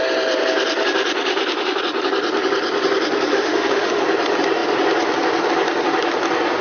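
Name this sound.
model train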